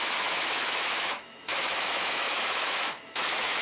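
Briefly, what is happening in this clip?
M2 .50-calibre heavy machine gun fired from the open ramp of a CH-53E Super Stallion helicopter in flight.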